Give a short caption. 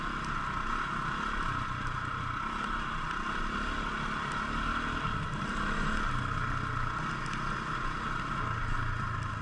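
KTM 450 single-cylinder four-stroke dirt bike riding a muddy green lane, the engine note swelling and easing as the throttle is worked, with occasional knocks and clatter from the bike over the rough track.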